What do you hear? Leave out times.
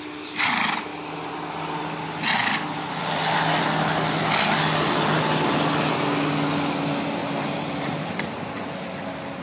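A ridden horse moving around a rubber-chip arena: soft hoofbeats.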